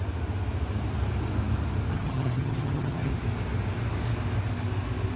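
Diesel locomotive engine running under power as the locomotive pulls slowly past at close range: a loud, steady, deep rumble. A few short high hisses sound over it about once a second.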